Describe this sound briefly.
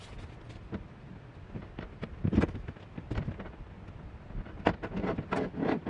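Scattered knocks, clanks and rattles of a miter saw on a wheeled folding metal stand being hauled out of a truck bed and set up.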